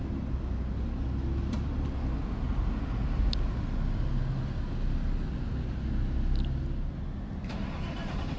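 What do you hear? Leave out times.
Peterbilt 379 semi truck's diesel engine. A quieter low rumble first.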